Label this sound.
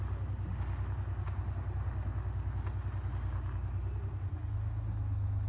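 truck engine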